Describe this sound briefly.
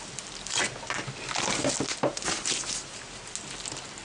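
Hands squishing and pressing thick slime studded with foam beads: many sharp pops and clicks from trapped air, with stretches of crinkly crackling as the slime is pressed and folded.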